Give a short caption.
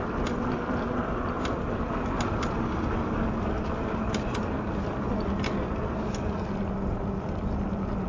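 Fat-tire e-bike riding over bumpy brick and paving stones: a steady rolling rumble and hum, with frequent sharp clicks and rattles as it jolts over the uneven surface.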